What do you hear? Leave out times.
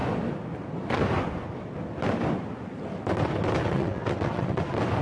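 Aerial firework shells bursting during a display.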